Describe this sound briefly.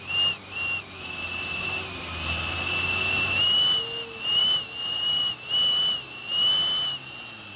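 Aluminium turbo-sound whistle clipped into a truck's exhaust tailpipe, its tongue just re-adjusted, whistling as the engine is revved again and again. It gives a high whistle that rises and falls with each rev over the engine's low running.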